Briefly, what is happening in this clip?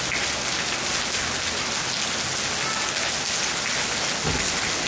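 Steady rain falling on rooftops and a wet street, an even hiss with many fine drop ticks throughout.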